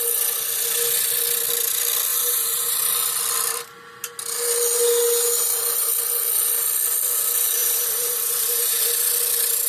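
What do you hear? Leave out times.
Laguna Revo wood lathe spinning a dry tea tree (melaleuca) branch while a gouge rounds it into a cylinder: a steady hum from the lathe under the scraping hiss of the gouge peeling off shavings.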